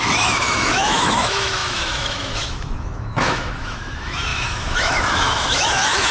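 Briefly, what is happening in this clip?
Traxxas Maxx Slash RC short course truck on 6S, its brushless motor whining up and down in pitch as it speeds up and slows, with tyres scrabbling on loose dirt.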